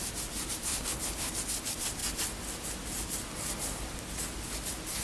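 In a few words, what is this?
scalp rubbing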